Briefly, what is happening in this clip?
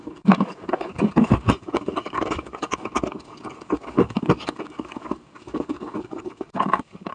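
Irregular knocks, clicks and scrapes as a small electric motor and its bolts are handled and set onto the base of an upturned plastic bucket.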